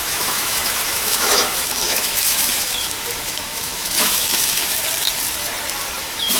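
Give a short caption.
Meat sizzling on a barbecue grill: a steady hiss with scattered clicks and crackles.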